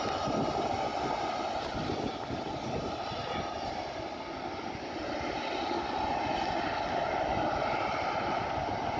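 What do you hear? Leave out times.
Emirates Boeing 777's twin jet engines running steadily, a continuous rumble with a faint whine above it, as the airliner rolls along the runway.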